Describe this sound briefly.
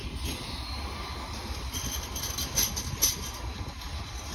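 Electric light rail tram passing close by: a steady rumble of its wheels on the rails.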